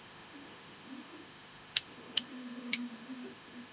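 Three sharp clicks about half a second apart, starting about halfway through, from the blue handheld cutting tool being worked in the hand.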